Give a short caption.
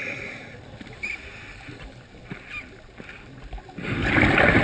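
A scuba diver breathing through a regulator underwater.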